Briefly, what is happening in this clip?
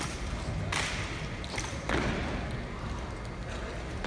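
Armed drill platoon working its drill rifles: a series of sharp slaps and thuds from hands and rifle stocks, about eight at uneven intervals.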